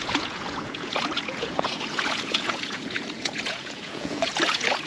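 A hooked trout thrashing and splashing at the water's surface as it is drawn into a landing net, a run of irregular sharp splashes.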